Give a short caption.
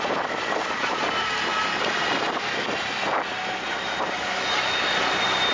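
Auto-rickshaw's small engine running steadily as it drives along a street, with road and traffic noise coming in through the open-sided cabin.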